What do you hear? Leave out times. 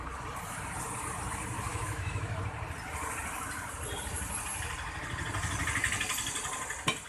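A motor vehicle engine running steadily, swelling and easing a few times.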